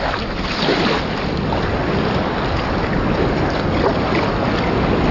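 Surf and whitewater rushing around a kayak as it is paddled out through the shore break, with a few paddle splashes and wind on the microphone.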